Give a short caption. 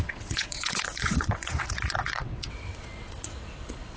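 Car tyre slowly crushing small plastic bags of coloured gel and plastic-wrapped packets of modelling clay against asphalt.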